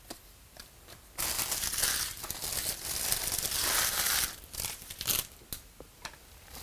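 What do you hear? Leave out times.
A few light clicks of cards being handled.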